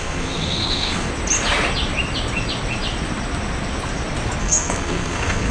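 Steady background hiss with faint, short high-pitched animal calls scattered through, including a quick run of falling chirps a couple of seconds in.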